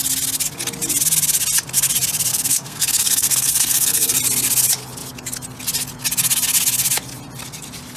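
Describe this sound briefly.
Hand sanding of a carbon-fibre piece: sandpaper scrubbed back and forth in uneven stretches with short pauses.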